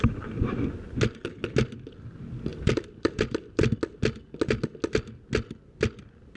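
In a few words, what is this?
paintball marker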